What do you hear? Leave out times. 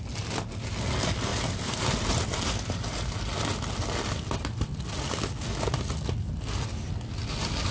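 Clear plastic packaging bag crinkling and rustling almost nonstop as a Bichon Frisé bites and tugs at it, tearing at the wrapping, with a few brief lulls and three sharp snaps.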